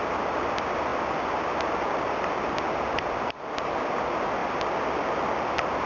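Steady rushing wind noise on a handheld camera's microphone, with faint ticks about once a second and a brief drop-out a little past halfway.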